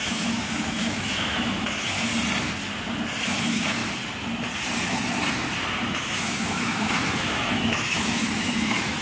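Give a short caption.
CNC plasma cutter's torch, running at 63 A, cutting carbon steel plate.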